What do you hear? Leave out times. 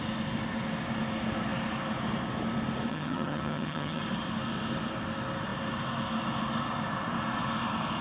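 Airbus A321neo's Pratt & Whitney geared turbofan engines on final approach with gear down.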